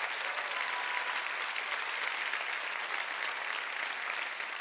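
Audience applauding steadily, fading down near the end.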